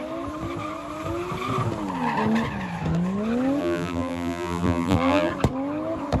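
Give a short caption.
Drift car engine revving up and down over and over as the car slides, with tyres squealing and spinning.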